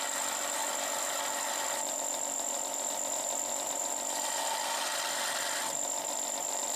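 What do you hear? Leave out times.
Bench belt sander running steadily with a constant whine while a small steel arrowhead is ground to a point against the abrasive belt, throwing sparks. The grinding noise eases briefly a few times.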